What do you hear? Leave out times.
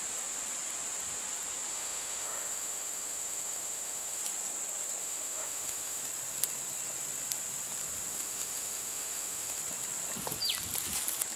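Steady high-pitched drone of insects.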